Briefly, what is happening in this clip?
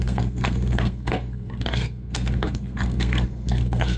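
Metal fork stirring and beating a thick, lumpy flour, water and egg batter in a mixing bowl: irregular clicks of the fork against the bowl mixed with soft wet squelching of the batter.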